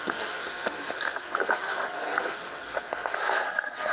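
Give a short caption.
A team of harnessed husky-type sled dogs howling and whining.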